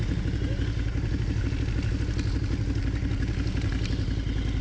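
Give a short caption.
Suzuki V-Strom 650's V-twin engine under way.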